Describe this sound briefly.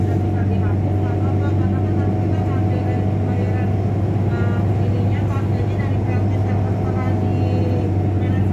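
Steady low engine drone and road noise inside a moving road vehicle.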